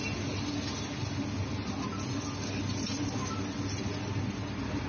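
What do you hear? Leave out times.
Paratha frying in oil on a large flat tawa griddle, sizzling steadily while a metal ladle and spatula press and scrape on it, over a constant low background rumble.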